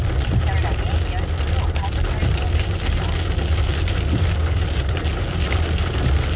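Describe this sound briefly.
Car cabin sound while driving through a heavy rain shower: a steady low engine and road rumble with the hiss of tyres on a wet road and rain on the car.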